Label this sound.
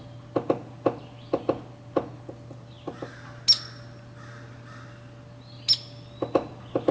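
woodpecker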